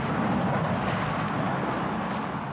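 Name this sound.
footsteps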